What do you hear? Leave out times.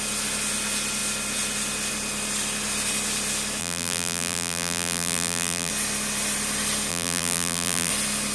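CNC plasma cutter torch cutting through sheet metal: a steady hiss of the plasma arc, unbroken and even, over a steady low hum.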